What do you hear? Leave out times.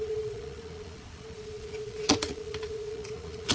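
A single pure, steady tone hums quietly and slowly fades.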